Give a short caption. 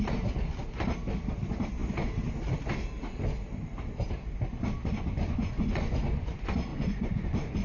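Indian Railways passenger coaches rolling past close by, their wheels clattering over the rail joints in a continuous, irregular clickety-clack over a low rumble.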